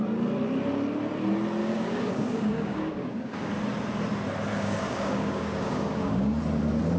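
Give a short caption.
Several Chevrolet Corvette V8s (C6 and C7) accelerating hard one after another, each engine's pitch climbing and dropping back at the gear changes.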